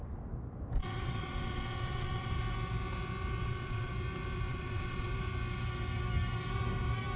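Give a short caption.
Electric trolling motor on a bass boat whining steadily.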